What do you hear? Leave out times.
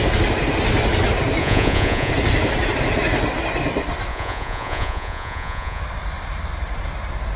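Coaches of a Garib Rath express train rushing past at high speed, with wheels clattering over the rail joints.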